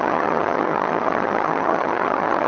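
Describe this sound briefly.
Shallow river running fast over rocks in a riffle: a steady, even rush of water.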